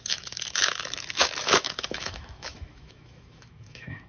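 Hockey card pack wrapper (2023-24 Upper Deck Series Two) being torn open and crinkled by hand: a crackling rustle for the first two to three seconds, loudest in the middle, then fading to faint handling.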